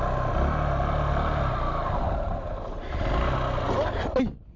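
Underbone motorcycle engine running under throttle, its note rising twice, then dropping away as the bike slows to a stop near the end.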